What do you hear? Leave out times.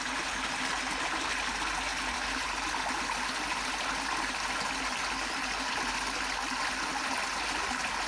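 Small waterfall on a little woodland creek, water splashing and running steadily.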